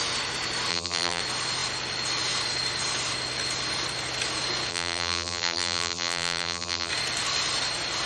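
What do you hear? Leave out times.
RTG RG19T piling rig's vibratory hammer driving a steel sheet pile.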